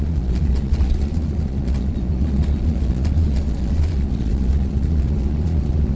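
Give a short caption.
Intercity coach's engine and tyres running steadily at cruising speed, heard from inside the cabin: a deep, even drone with occasional faint clicks.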